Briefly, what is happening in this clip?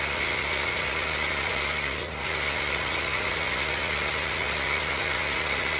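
The small gasoline engine on a homemade sawmill running steadily at high speed as the mill cuts a log.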